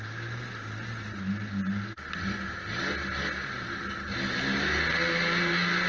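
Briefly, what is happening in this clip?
1976 Ford F250's 250 cubic-inch crossflow straight-six revving as the truck circles in mud, its 37-inch Maxxis Mudzilla tyres spinning. The revs rise and fall.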